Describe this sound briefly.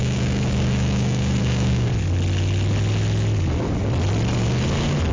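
GMC Yukon's V8 engine revving hard as the SUV churns through deep mud.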